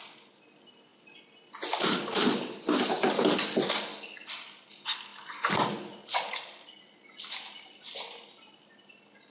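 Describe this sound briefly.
Computer mouse and keyboard clicking in irregular clusters of quick taps, with short pauses between bursts.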